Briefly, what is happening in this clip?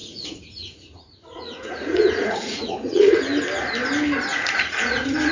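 Pigeons cooing in low, repeated rounded notes, with small birds chirping.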